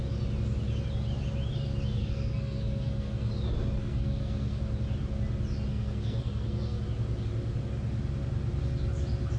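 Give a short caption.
Birds chirping and calling in short, scattered phrases over a steady low mechanical hum.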